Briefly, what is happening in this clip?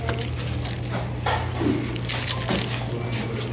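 3x3 speed cube being turned fast: a quick, irregular run of light plastic clicks and clacks as the layers snap round, over a steady low hum.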